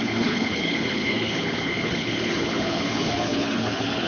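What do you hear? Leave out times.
205 series electric train running along the platform as it departs, a steady hum of motors and wheels with a few held whines.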